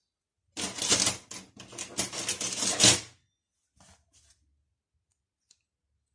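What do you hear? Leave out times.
A pink spatula scraping and stirring crushed biscuit crumbs with sweetened condensed milk in a glass bowl, in scattered short strokes.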